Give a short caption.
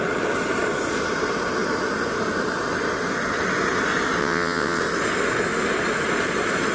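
Handheld gas torch burning with a steady hiss while heating a copper pipe joint for soldering.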